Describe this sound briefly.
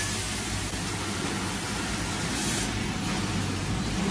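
Multihead weigher and vertical packing machine running on shredded cheese: a steady low machine hum under a constant hiss.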